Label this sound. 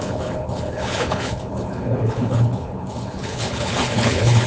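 tissue paper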